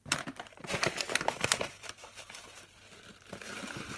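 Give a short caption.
Blue plastic bag of 6 mm airsoft BBs crinkling as the BBs are poured from its spout into an airsoft magazine's feed opening.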